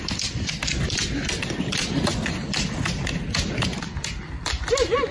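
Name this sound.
ski poles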